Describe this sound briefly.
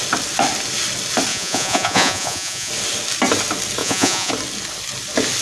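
A spatula stirring and pressing boiled potato into a mixture of grated beetroot and carrot in a frying pan, with irregular scrapes and taps against the pan over a faint frying sizzle.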